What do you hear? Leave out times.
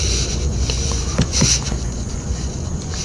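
Fishing kayak moving on a lake: a steady low rumble under a hiss of water and wind.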